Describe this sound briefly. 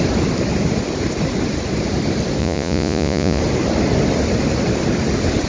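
Winter wind storm blowing hard and steadily in gusts, with wind noise on the microphone.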